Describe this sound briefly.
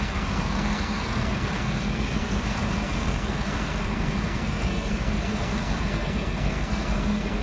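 Tractor-trailer running steadily as it moves slowly past: a continuous diesel drone with a dense noise over it, with no sharp events.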